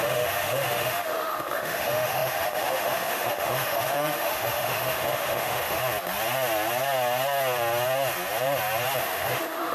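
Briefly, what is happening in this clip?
Two-stroke chainsaw fitted with a new chain, ripping lengthwise through an ironwood (ulin) log at full throttle, its engine pitch wavering up and down under load.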